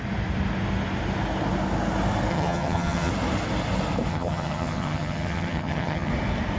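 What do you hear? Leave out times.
Steady outdoor road-traffic noise.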